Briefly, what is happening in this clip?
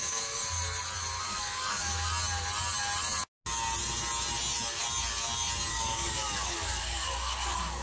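Electric angle grinder with an abrasive cut-off disc cutting through steel bar, its motor whine wavering under load.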